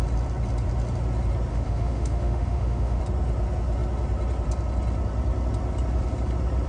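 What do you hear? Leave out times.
Semi-truck's diesel engine and tyres droning steadily inside the cab as the truck drives on.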